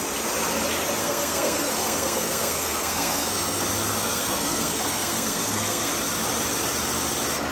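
Water spray hosing down a kennel floor: a steady, hard hiss that cuts off suddenly near the end.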